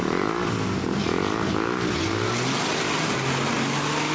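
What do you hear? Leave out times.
Old four-wheel-drive pickup's engine revving under load as it drives through deep mud, its pitch swinging up and down.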